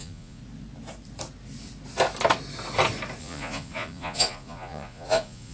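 Irregular light clicks and knocks of craft equipment being handled and set down on a table, a few sharper knocks between about two and five and a half seconds in.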